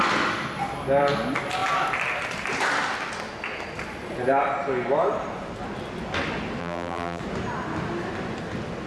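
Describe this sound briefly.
A squash rally in a glass-walled court.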